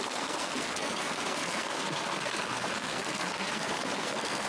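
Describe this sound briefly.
Muddy storm runoff rushing steadily through a drainage trench and gushing out of a culvert pipe.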